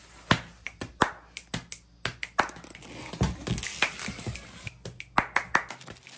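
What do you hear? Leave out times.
Cardboard box flaps being bent and pulled open and foam packing wrap crinkling and tearing as it is stripped off a boxed bicycle, a run of many short sharp crackles and snaps with rustling between them.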